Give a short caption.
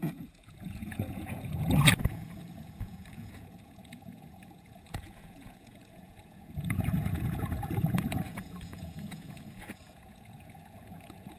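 Scuba divers breathing underwater, heard muffled through a GoPro's waterproof housing.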